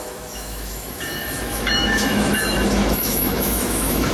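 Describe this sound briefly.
Lead EMD F-unit diesel locomotive's horn sounding the grade-crossing signal.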